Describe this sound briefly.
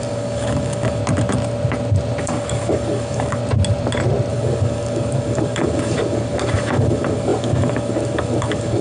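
Wooden chopsticks clicking and tapping against a small ceramic bowl while pulling apart a broth-soaked fried tofu pouch.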